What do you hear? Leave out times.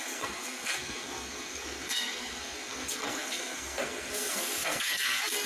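Han Jie HC-380LR CNC tube bending machine working with its loading robot.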